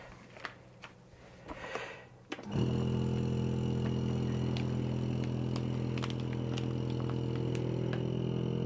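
Lava V100 suction vacuum sealer's pump starting about two and a half seconds in and then running with a steady hum, pulling the air out of a bag around a steak. Before it starts come a few clicks and plastic-bag crinkling as the lid is pressed shut.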